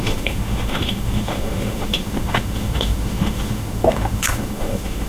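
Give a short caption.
Close-miked eating sounds of a person chewing and slurping Maggi masala noodles.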